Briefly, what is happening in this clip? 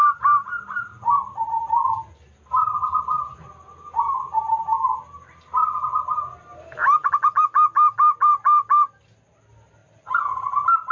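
Zebra doves (perkutut) cooing.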